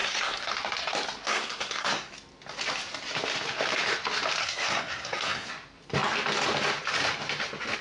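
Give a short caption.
Thin plastic bag crinkling and rustling as it is handled and pulled open to unwrap a package.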